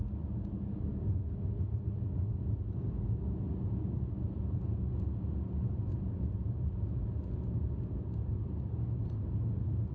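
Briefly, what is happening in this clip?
2003 BMW 318i (E46) four-cylinder engine running steadily with tyre and road rumble as the car drives, heard from inside the cabin.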